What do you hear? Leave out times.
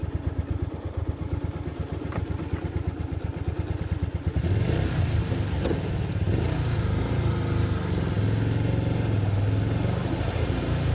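Hyosung GTR250's 250 cc V-twin engine running steadily at low revs.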